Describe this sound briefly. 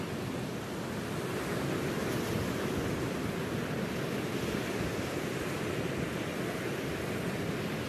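Sea waves breaking and washing in over a rocky shore of boulders and rounded cobbles: a steady wash of surf that swells and eases.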